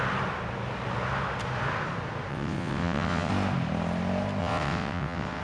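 Enduro motorcycle engine running, revved in two rising swells about three and four seconds in, as the stuck bike is worked up a muddy climb.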